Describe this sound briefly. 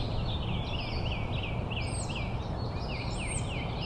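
A dense chorus of small birds chirping, many short calls overlapping and sweeping down and back up in pitch, over a low steady background rumble.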